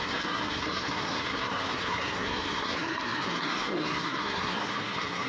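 Massey Ferguson tractor's diesel engine running steadily at low speed.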